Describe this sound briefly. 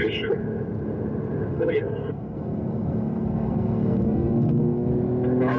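Porsche 911 Turbo S's twin-turbocharged flat-six heard from inside the cabin over steady road noise.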